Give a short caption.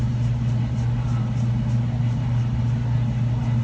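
Steady low hum.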